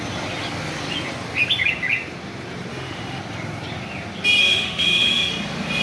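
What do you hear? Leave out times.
Red-whiskered bulbuls singing in their cages: short, sharp, chirpy phrases repeated again and again.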